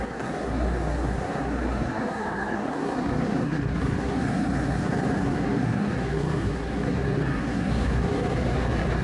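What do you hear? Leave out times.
Pressure washer running steadily while a foam cannon sprays snow foam onto a truck, the motor's hum under the hiss of the spray.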